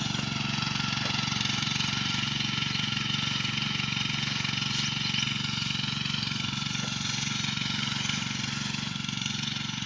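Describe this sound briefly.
Small engine of a walk-behind power weeder running steadily as it works between crop rows.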